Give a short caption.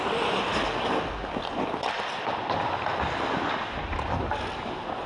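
Ice hockey skates scraping and carving on the ice, with sharp clacks of sticks and puck.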